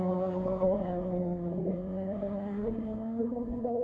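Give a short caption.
Off-road 4x4 engines running hard through deep mud, the revs rising and falling as the drivers work the throttle.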